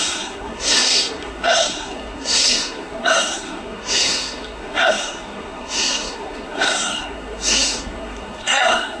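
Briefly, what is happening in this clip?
Kapalabhati breathing.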